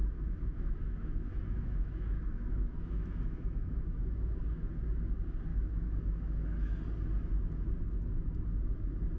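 A car driving at highway speed, heard from inside the cabin: a steady low rumble of tyre and engine noise.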